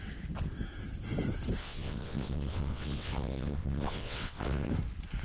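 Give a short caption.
Rubbing, scraping and irregular knocks and clicks from a climber's hands, shoes and gear against the granite, picked up by a helmet-mounted camera, over a low rumble that rises and falls.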